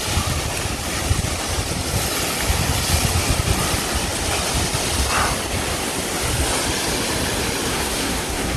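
Steady rushing of a large waterfall, with wind buffeting the phone's microphone in low gusts.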